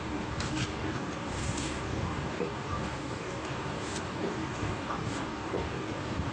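Steady low background hum with a few soft clicks and a brief gritty scrape about one and a half seconds in, as split saba banana pieces are handled and pressed into brown sugar on a ceramic plate.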